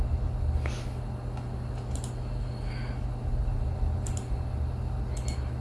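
Computer clicking: four sharp clicks spaced a second or two apart, over a steady low hum.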